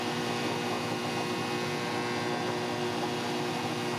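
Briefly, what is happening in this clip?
Steady hum of powder-coating equipment running, with several fixed tones over a soft hiss, unchanging throughout: the booth's exhaust fan and the air-fed electrostatic powder gun spraying.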